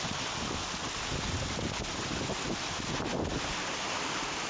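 Steady rush of a boat's churning wake and choppy sea, with wind buffeting the microphone in irregular gusts.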